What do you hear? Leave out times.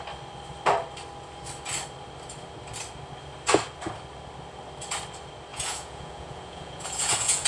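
Dishes and utensils being handled in a kitchen.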